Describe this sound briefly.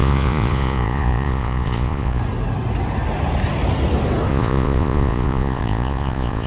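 Steady road traffic noise from passing cars.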